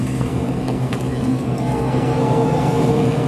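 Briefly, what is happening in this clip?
Steady electric hum of refrigerated glass-door drink coolers.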